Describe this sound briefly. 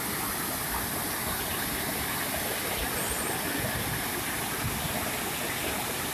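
Steady rush of floodwater pouring through a breach in an earthen dam, with a few faint ticks.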